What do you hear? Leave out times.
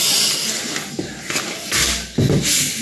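A man's breathing and exhaling during floor exercises.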